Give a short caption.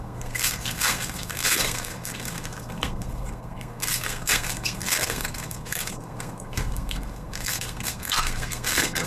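Crinkling and tearing of plastic trading-card wrappers, with scattered light taps and clicks from cards being handled.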